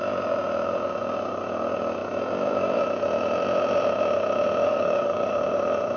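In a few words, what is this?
drone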